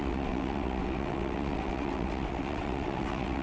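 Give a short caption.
SEPTA Broad Street Line subway train running at a steady speed through the tunnel, heard from inside the car. Its wheels on the rails make a steady, loud rumble.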